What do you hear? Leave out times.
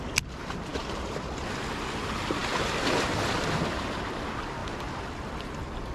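Steady wind and water noise.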